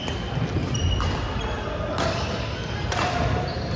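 Badminton rackets striking shuttlecocks in a reverberant gym hall: sharp pops roughly once a second, the loudest about two seconds in. Short squeaks of court shoes on the wooden floor come between the hits.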